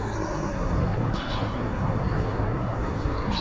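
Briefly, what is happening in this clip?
Small birds chirping in short, scattered calls over a steady low rumble.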